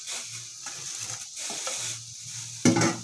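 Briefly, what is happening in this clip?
Hands preparing ingredients: rustling and a run of small clicks and knocks.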